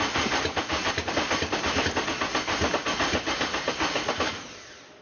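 Honda K24 four-cylinder engine cranking on the starter in quick regular pulses, turned over from the ignition wiring at the steering column; the sound dies away about four and a half seconds in.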